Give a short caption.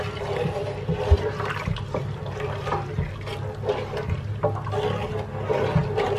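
Syrup boiling hard in an aluminium pot, a continuous bubbling with many small irregular pops, while it is stirred with a wooden spoon.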